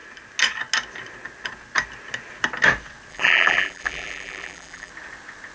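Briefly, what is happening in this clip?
Irregular metal clicks and clinks of a socket and bar being fitted and worked on a bolt in a Triumph 650 crankshaft's flywheel.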